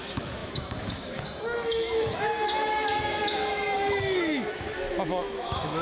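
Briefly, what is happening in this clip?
A basketball being dribbled on a hardwood gym floor, sharp bounces ringing in a large echoing hall under loud crowd voices.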